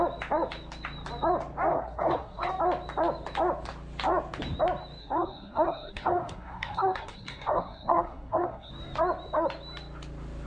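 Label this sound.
dog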